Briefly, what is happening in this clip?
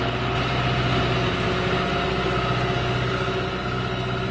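John Deere 5090M tractor's four-cylinder diesel engine working steadily under load as it pulls a plough through wet, heavy mud. A constant low drone that grows gradually fainter as the tractor moves away.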